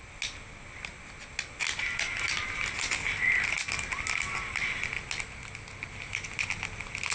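A thin plastic sleeve crinkling and crackling in the hands as it is peeled off an old paper banknote, in scattered sharp clicks and rustles. A faint steady high tone runs underneath.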